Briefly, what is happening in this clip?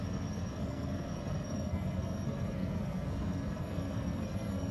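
Twin Allison 501-KF marine gas turbines of a Boeing Jetfoil running at the pier: a steady dense rush with a low hum and a high turbine whine that rises slowly in pitch.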